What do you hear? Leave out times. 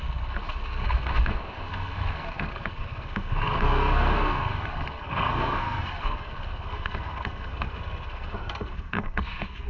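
Motorcycle running on the road with uneven wind rumble on the microphone and scattered small knocks and rattles.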